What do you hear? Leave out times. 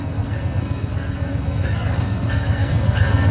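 VIA Rail passenger train led by a GE P42DC diesel locomotive approaching.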